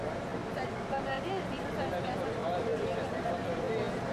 Metro, Mexico City, Federal District, Mexico - vagonero del metro